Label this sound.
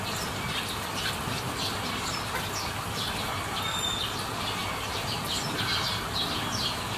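bird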